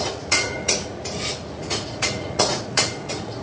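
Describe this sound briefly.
A metal spoon knocking and scraping against a metal pan while cashews and almonds are stirred and roasted in ghee.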